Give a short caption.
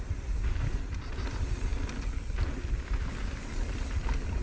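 Wind rumbling over a GoPro action camera's microphone as an Intense M16 downhill mountain bike descends a dirt trail, with tyre and drivetrain rattle and a few sharper knocks from bumps in the trail.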